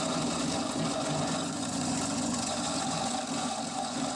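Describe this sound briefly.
Electric feed chopper (vegetable shredder) running steadily as zucchini is fed in and shredded. A continuous motor hum is mixed with the uneven noise of the vegetable being cut.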